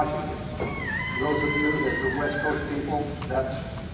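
A voice at low level, with a thin, high whine held for about two seconds over it, dipping in pitch about a second in and stepping down again before it stops.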